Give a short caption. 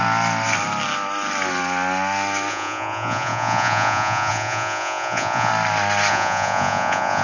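Stihl brush cutter engine running at working speed, its pitch rising and falling as the operator throttles it and the line cuts through grass and ferns.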